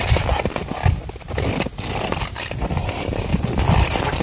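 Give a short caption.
Irregular crunching and rustling of a horse's hooves and a person's boots shifting in snow, over a low rumbling noise.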